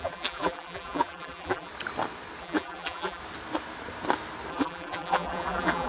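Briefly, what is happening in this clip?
Close-miked chewing and biting of crunchy food, fried catfish and raw vegetables.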